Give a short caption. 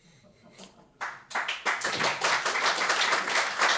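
Audience applauding.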